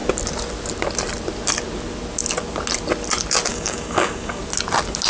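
Close-up mouth sounds of a person eating shrimp and vegetables in coconut sauce by hand: chewing with many small, sharp crunches, which come thicker and louder in the second half.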